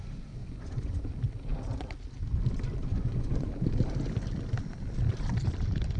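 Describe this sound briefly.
Yeti SB6 mountain bike riding over a dirt trail covered in dry leaves. Wind rumbles on the microphone over the tyre noise, with frequent small clicks and rattles.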